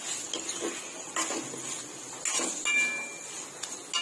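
Spatula stirring paneer cubes and masala in a metal kadai, scraping and knocking against the pan about once a second. The loudest knock, about two-thirds of the way through, rings on like struck metal. Under it runs a faint, steady sizzle.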